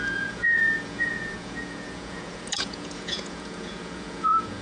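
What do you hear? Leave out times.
A person whistling a slow tune, clear single notes held and stepping up and down in pitch.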